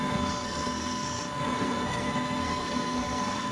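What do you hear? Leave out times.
CNC lathe running a machining cycle on a primer module: the spindle turning at speed with a steady whine as the tools cut the small part.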